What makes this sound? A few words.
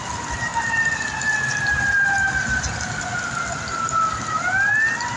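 siren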